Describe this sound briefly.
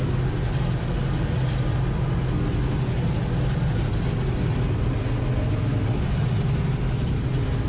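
Combine harvester running steadily while harvesting: a constant low engine drone with the threshing machinery's hum, even in pitch and level throughout.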